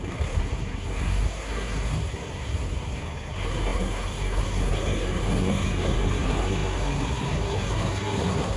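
Ford 7810 tractor's six-cylinder diesel engine running as it pulls a grain trailer past at low speed, growing louder about three and a half seconds in as it comes closer.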